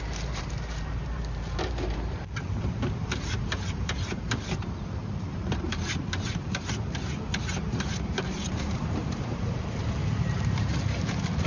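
Kitchen knife cutting fruit on a metal cutting board: a quick run of sharp taps and clicks in the middle as the blade chops through and strikes the metal, over a steady low hum.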